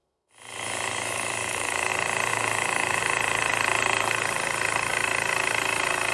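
Small wet rock saw running, its diamond blade grinding through a piece of crazy lace agate: a steady high grinding whine over the motor's low hum, starting abruptly about half a second in.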